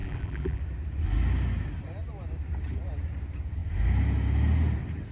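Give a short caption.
Jeep Wrangler TJ's engine running at crawling speed as it picks its way over a rock garden, its sound rising and falling several times, with a low rumble of wind on the microphone.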